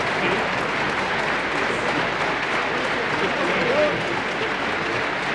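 Concert audience applauding steadily, with a few voices calling out above the clapping.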